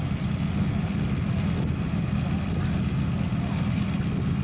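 Fire engines' motors running steadily at pumping speed to drive their water pumps, a deep, even drone.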